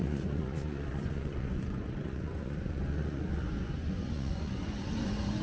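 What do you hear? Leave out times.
Vintage motorcycle engines running in a steady low rumble.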